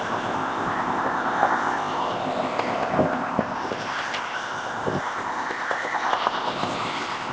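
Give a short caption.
Boeing 737 airliner's jet engines as it lands.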